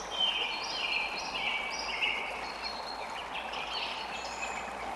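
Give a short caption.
Several songbirds chirping and singing in quick overlapping phrases, over the steady rush of a forest creek.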